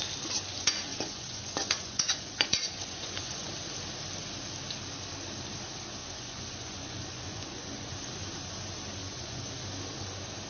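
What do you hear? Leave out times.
Spice masala with green chillies sizzling in hot oil in a metal kadai.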